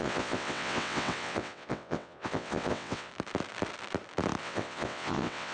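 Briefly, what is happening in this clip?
Three 210-shot, 20 mm consumer fireworks cakes firing at once: a dense, rapid barrage of bangs with crackling star bursts.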